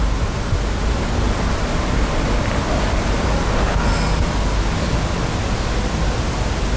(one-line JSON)
{"title": "Arseniou, Corfu, Greece - Agia Antivouniotissa Square - Πλατεία Αγίας Αντιβουνιώτισσας", "date": "2019-04-16 11:48:00", "description": "The sound of a glass. Birds tweeting in the background.", "latitude": "39.63", "longitude": "19.92", "altitude": "16", "timezone": "Europe/Athens"}